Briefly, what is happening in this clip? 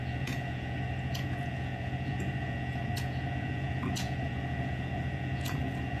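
Metal spoon and fork clinking and scraping against a ceramic bowl now and then, in scattered sharp clicks.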